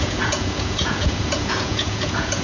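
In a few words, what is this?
pendulum clock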